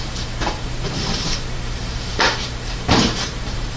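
Cardboard box and packing being handled: rustling and scraping, with two sharp knocks a little past halfway.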